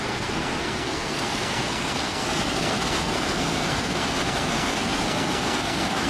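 Steady rush of Burney Falls, a tall spring-fed waterfall pouring into its pool, growing louder about two and a half seconds in.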